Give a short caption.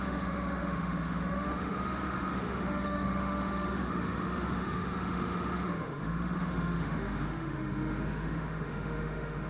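Steady engine-like running sound.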